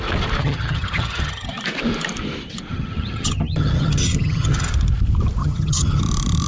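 Fishing reel being wound in while a hooked carp is played, its mechanism clicking and whirring, over a low rumble.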